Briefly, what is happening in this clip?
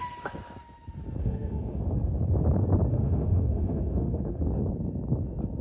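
Electric motor and propeller of a 3D-printed RC Beechcraft Starship model whining at full throttle on the hand launch.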